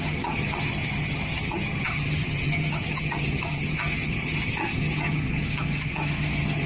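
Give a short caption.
Pad thai stir-frying in a large flat wok: a steady sizzle, with metal spatulas scraping and clacking against the pan.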